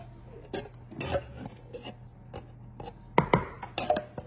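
Wooden spoon scraping thick condensed soup out of a metal can, with several sharp knocks of the spoon against the can, the loudest about three seconds in.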